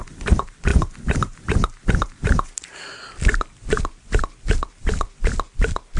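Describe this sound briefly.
Close-mic ASMR plucking sounds.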